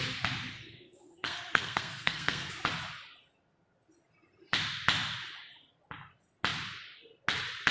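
Chalk tapping and stroking on a blackboard as numbers are written and lines drawn: clusters of quick, sharp taps, each with a short echo in the room, with a pause of about a second in the middle.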